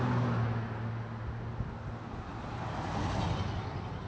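A car passing close by on a street: a low engine hum and tyre noise, loudest in the first second and then fading. About three seconds in, a brief swell of hiss comes up.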